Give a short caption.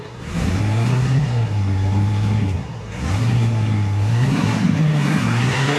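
Modified off-road 4x4 engine revving hard over and over.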